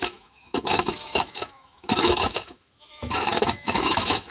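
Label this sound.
clinking objects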